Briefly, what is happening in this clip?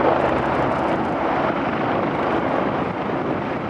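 Airbus H175 helicopter hovering low, its rotors and twin turbine engines running in a steady, loud wash of noise with a low hum beneath.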